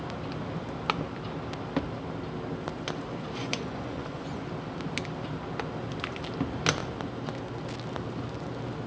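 Pot of soup boiling: a steady bubbling hiss with small pops and clicks scattered through it, a few of them sharper.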